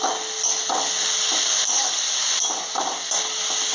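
Sliced onions sizzling in oil in a kadai, stirred with a metal spatula that scrapes and taps against the pan several times.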